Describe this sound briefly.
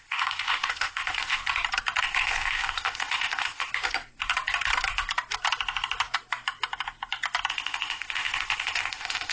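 Fast, continuous typing on an Epomaker SK61 60% keyboard with Gateron optical brown switches and PBT keycaps: a dense run of key clacks, broken by a few brief pauses.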